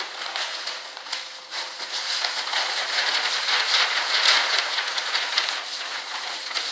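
Rolled paper plans rustling and crinkling as they are handled and carried, a dense crackle with many small clicks, loudest about halfway through.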